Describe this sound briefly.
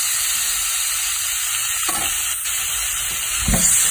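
Raw boneless chicken pieces sizzling steadily in hot oil in a nonstick frying pan. A silicone spatula stirring them adds a few short knocks and scrapes.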